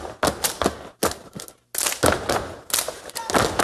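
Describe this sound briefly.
A step team stomping and clapping in unison.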